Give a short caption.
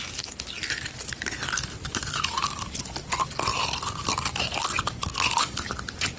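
Gold slime being handled and poked with a finger in its small plastic jar: scattered sharp sticky clicks and pops.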